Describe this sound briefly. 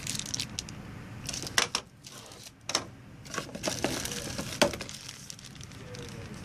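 Cardboard packaging and plastic wrapping being handled while a camera box is unpacked: rustling and crinkling, with scattered sharp taps and clicks of box flaps and contents.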